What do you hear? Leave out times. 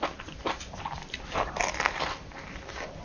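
Close-miked eating sounds: biting and chewing a grill-marked bread roll, with many small crackly mouth clicks.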